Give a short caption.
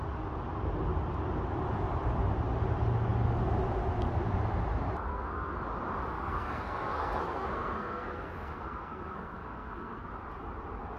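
Steady outdoor rumble of distant road traffic, swelling and fading.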